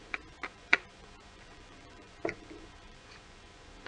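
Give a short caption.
Irregular clicks and light knocks of hard plastic and metal parts being handled: a Mercedes W212 steering-wheel trim with its shift-paddle modules being turned over and worked with a screwdriver on a wooden tabletop.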